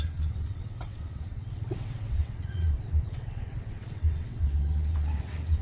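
Low, uneven rumble that swells and drops in irregular gusts, with sharper buffets about four seconds in: wind buffeting the microphone.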